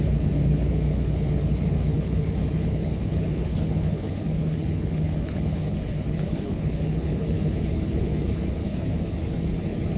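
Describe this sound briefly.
Volvo B7R coach's six-cylinder diesel engine accelerating through the gears, heard from inside the coach.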